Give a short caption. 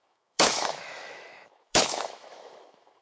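Walther P38 and P1 pistols fired one shot at a time.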